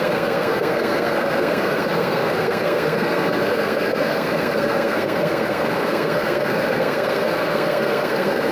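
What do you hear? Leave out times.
Small stream spilling over a rock step in a short cascade: steady splashing and rushing water.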